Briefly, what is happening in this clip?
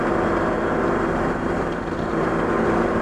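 Race car engine running hard, heard from inside the stripped cockpit, its pitch rising and falling as it revs through the corners and gears.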